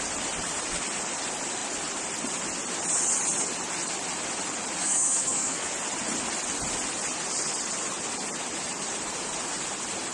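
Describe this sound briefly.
Shallow mountain stream rushing over rocks: a steady, loud wash of water.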